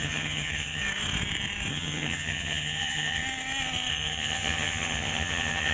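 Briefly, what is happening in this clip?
HPI Savage 4.6 nitro RC truck engine revving up and down as the truck drives, against a steady whine from multicopter motors and propellers.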